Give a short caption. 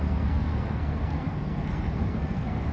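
Alpine A110 1600S's four-cylinder engine idling with a steady low rumble.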